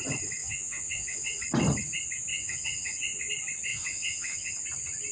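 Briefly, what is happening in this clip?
A steady high chirring of forest insects with pulsing chirps, broken by scattered wooden knocks and clatter as plywood boards are handled and fitted on a pick-up's plywood camper box.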